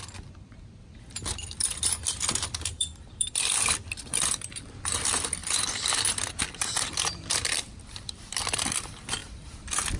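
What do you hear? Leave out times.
Metal hand tools (sockets, wrenches, ratchet extensions) clinking and jangling against each other as a hand rummages through a soft tool bag, in irregular bursts.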